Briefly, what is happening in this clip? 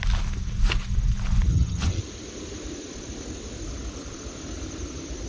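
A hiker's footsteps on grass and dirt trail, a run of short steps throughout.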